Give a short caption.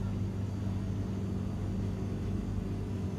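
Steady low mechanical hum of the shop's equipment.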